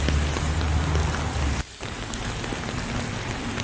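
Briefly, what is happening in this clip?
Steady rain falling on a wet asphalt road strewn with fallen leaves: a dense patter of drops over a low rumble.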